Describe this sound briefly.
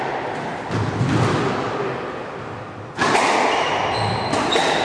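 Squash rally: the ball smacks off racquets and court walls in an irregular string of sharp hits with a hall echo, and sneakers squeak in short high chirps on the wooden court floor.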